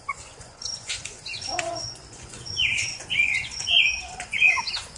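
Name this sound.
bird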